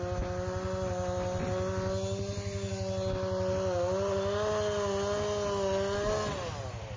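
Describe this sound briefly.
Small engines running: one idles with a steady low pulse throughout.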